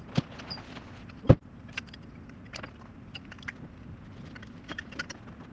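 A tarp awning being taken down: scattered clicks, rustles and knocks, with a sharp knock about one and a half seconds in as the tarp comes down, and steps on gravel.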